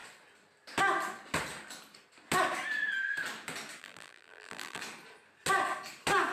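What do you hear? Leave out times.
Boxing gloves punching a hanging heavy bag: a series of hard, sharp hits in bursts of one to three, with shorter pauses between the combinations.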